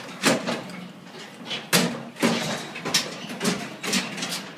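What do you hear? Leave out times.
Piglets' hooves clattering on a metal slatted pen floor and against steel bars: a quick, irregular run of sharp knocks and clanks.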